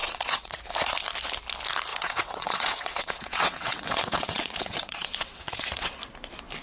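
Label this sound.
card pack wrapper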